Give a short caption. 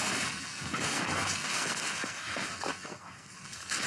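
Hilleberg Soulo tent fabric rustling and crinkling as it is stuffed into its stuff sack by hand, in irregular surges of noise.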